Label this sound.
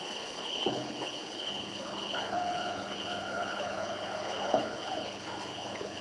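insects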